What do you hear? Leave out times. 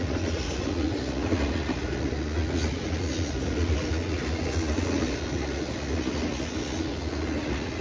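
Double-stack intermodal freight train's well cars rolling past at a steady speed, a continuous rumble of steel wheels on the rails.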